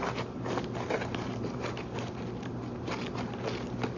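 Thick DIY clay slime being squished and pulled in the hands, giving faint, irregular little clicks and crackles.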